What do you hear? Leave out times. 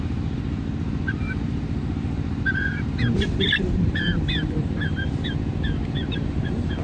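A young chicken squawking: a few scattered calls.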